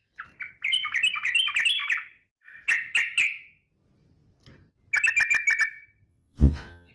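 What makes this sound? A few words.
bulbul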